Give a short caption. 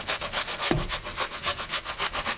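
An apple being grated on a metal hand grater.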